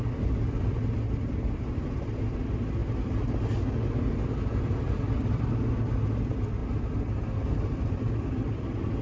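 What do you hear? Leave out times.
Mazda MX-5 NB's four-cylinder engine running steadily under way, with tyre and road noise, heard from inside the small cabin. The low rumble holds level throughout, with no clear revving up or down.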